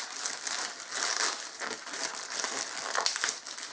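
Packaging rustling and crinkling as an opened parcel box and its contents are handled, with scattered light clicks and knocks, a few sharper ones near the end.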